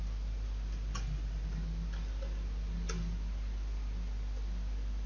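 A handful of faint, irregular computer keyboard clicks, two of them a little sharper than the rest, as a label is typed. Under them runs a low, steady electrical hum.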